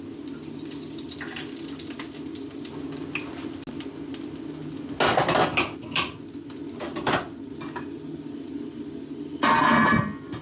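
Kitchen dishes and utensils clattering as they are handled: a few sharp knocks around the middle and a louder clatter near the end, over a steady low hum.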